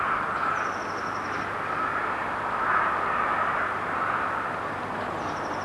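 Steady outdoor background noise, a constant hiss-like rush, with two short, high-pitched trills of rapid evenly spaced notes, one about half a second in and one near the end.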